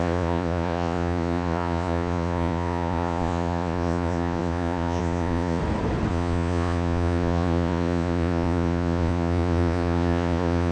Schlosshof, Mannheim, Deutschland - Im Schlosshof
Schlosshof, Wind, Verkehr im Rücken, Menschen die Lachen, Menschen die Vorbeigehen, Urban